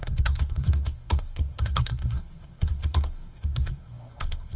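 Typing on a computer keyboard: quick, irregular keystrokes in short runs with brief pauses between them.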